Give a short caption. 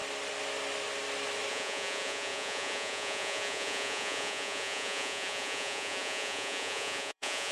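A Bauer P5 16mm film projector and a motor-driven Nipkow scanning disk running together in a mechanical telecine: a steady mechanical whir with a constant hum.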